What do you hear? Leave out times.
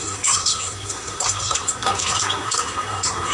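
Thick blended tomato purée poured from a plastic blender jug into a steel pot of harira soup, landing with faint, irregular plops and drips.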